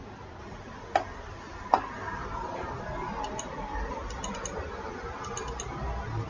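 Computer mouse clicking: two sharp clicks about a second and a half and one and a half seconds in, then faint quick ticks in small clusters, over a low background hiss.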